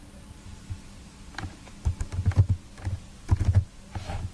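Computer keyboard being typed on: a few short runs of keystroke clicks.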